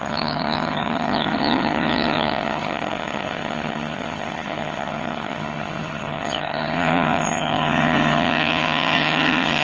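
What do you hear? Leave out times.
A Group H modified saloon car's engine revving hard and dropping off again and again as it accelerates and brakes through the slalom gates.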